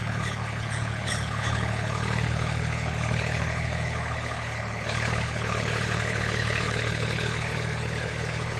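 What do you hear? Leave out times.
Engine running steadily with a low, even drone under a mechanical rattle, heard as the miniature tractor tows the other by its chain.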